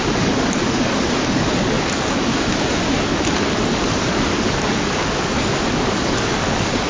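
Military transport helicopter running on the ground close by, its turbine engines and turning rotor making a steady, even roar with rotor-wash wind.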